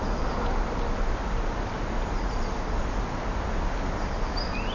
Terril du Martinet, Charleroi, België - Terril du Martinet
Birdsong and dog barking on the Terril du Martinet in Monceau-sur-Sambre, Charleroi
Charleroi, Belgium, 26 January